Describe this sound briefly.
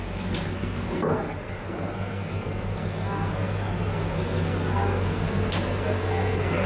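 Inside a Thyssen hydraulic elevator car: a steady low hum.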